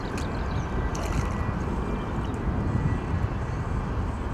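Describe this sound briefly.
Wind buffeting the microphone, with water sloshing and splashing as a hooked carp thrashes at the surface close to the bank.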